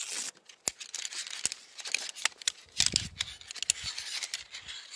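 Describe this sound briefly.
Folding camp chair being unpacked and put together: the canvas seat rustling while the black metal frame poles clack and snap into the plastic hub, many sharp clicks in a row.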